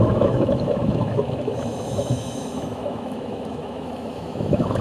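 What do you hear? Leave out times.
Scuba diver breathing through a regulator underwater.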